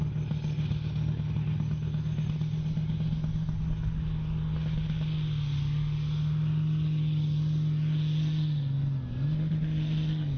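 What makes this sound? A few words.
tractor engine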